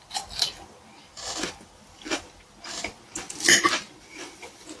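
Close chewing of a mouthful of crunchy salad, a run of short wet crunches and mouth sounds. About three and a half seconds in, a sharp clink of a metal fork on the plate is the loudest sound.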